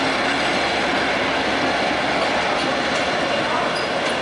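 EMD G12 diesel-electric locomotive passing close by at low speed: the diesel engine running steadily with wheels rolling on the rails, and a few brief high squeaks from the wheels near the end.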